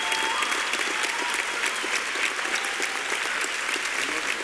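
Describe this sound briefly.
Sustained applause from a large audience in a hall.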